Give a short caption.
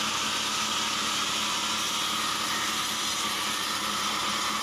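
Sawmill band saw running and ripping a hollow acacia log into boards, a steady whine with a hiss of cutting.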